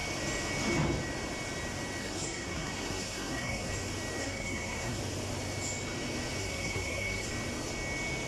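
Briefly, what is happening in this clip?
Roll-fed printing machinery running with a steady hum and a steady high whine.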